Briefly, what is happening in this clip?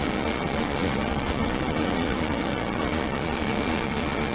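Ultrasonic cleaning tank running with water circulating: a steady hiss and hum with a few faint, steady high tones.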